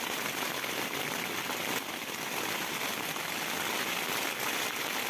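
Heavy rain pouring steadily on a camping tent, a dense patter of drops.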